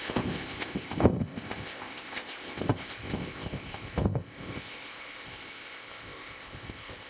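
Freight train of covered coal hopper wagons rolling past, a steady rumble of wheels on rail broken by a few irregular louder thumps, with wind on the microphone.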